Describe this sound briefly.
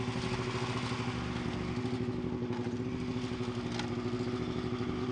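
Two-stroke snowmobile engine running at a steady fast idle.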